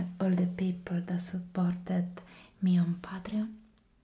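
A woman talking softly, in a steady run of short syllables with no pause until it stops near the end.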